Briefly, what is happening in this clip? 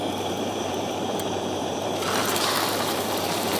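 Wood campfire of split logs burning, crackling and hissing.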